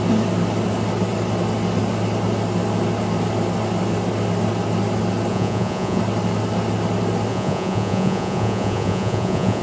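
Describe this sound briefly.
Steady low hum with a faint hiss and no distinct events: background room noise.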